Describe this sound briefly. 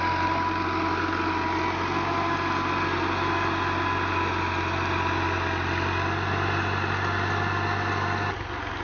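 New Holland tractor's diesel engine running steadily under load as it pulls a heavy-duty tine cultivator through the field.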